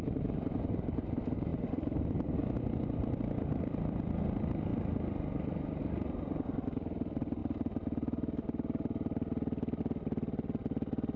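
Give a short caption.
Dirt bike engine running under load on a rough trail.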